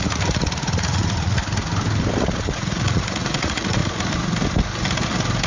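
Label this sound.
motorcycle engine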